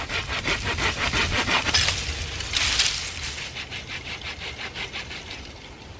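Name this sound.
hand saw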